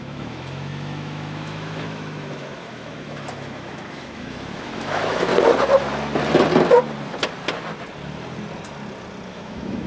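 2022 Ford Bronco Badlands engine running at low revs as the truck crawls up slickrock. About halfway through comes a louder stretch of crunching with several sharp knocks, as the big tyres climb a rock ledge.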